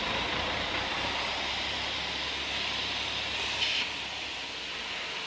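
A concrete kerb-stone block-making machine runs with a steady mechanical din and a low hum. The hum drops away near the end. Two short, sharp sounds rise above it, one about three and a half seconds in and one at the very end.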